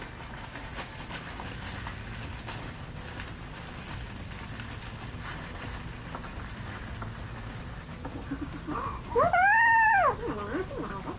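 Paper crinkling and rustling as hands crumple and wrap newspaper, then, about nine and a half seconds in, one loud meow lasting about a second that rises and falls in pitch.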